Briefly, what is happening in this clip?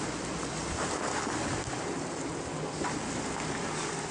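Jeep Wrangler JK's engine running at low revs as it crawls over rock, with the tyres grinding on stone and a few sharp knocks.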